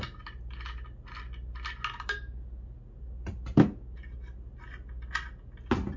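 Metal clinks, taps and knocks from a scrap faucet being handled and worked at, its metal parts knocking together in small clusters, with the loudest knock about three and a half seconds in.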